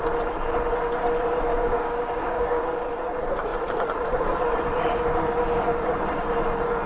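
Himiway Zebra fat-tyre e-bike rolling at a steady speed: a constant mid-pitched whine over a rushing haze of tyre and wind noise.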